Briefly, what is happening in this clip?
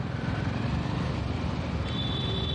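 Steady low rumble of city road traffic and engines.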